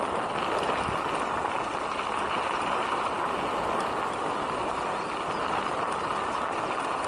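Bicycle tyres rolling over a rough, gravelly path: a steady rolling noise with many small rattles and ticks.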